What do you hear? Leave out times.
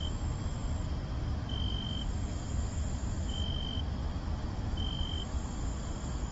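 Insects chirping over a steady low rumble.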